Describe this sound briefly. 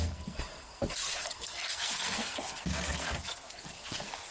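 Water splashing and sloshing in a fish holding tank as a plastic bin is worked in it, with several knocks and thumps.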